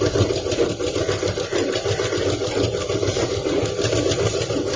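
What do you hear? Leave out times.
Sewing machine running steadily, stitching a seam through layered fabric, foam sponge and lining, its needle strokes fast and even.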